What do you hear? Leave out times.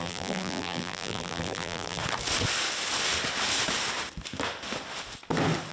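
Soft-top shipping packaging being opened.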